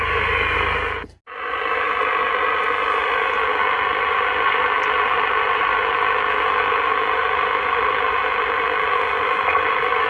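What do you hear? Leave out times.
CB radio receiving static on the 27 MHz band in upper sideband, a steady hiss from its external speaker with no clear station coming through.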